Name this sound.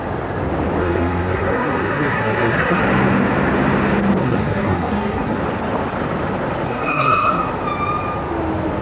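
lorry engine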